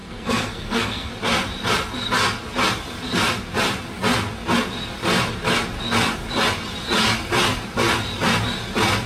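Narrow gauge steam locomotive moving slowly, its exhaust chuffing in an even beat of about two puffs a second, each puff a burst of steam hiss.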